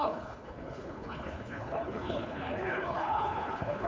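Voices of players and spectators calling out and chattering across an outdoor football pitch during play; no single voice stands out.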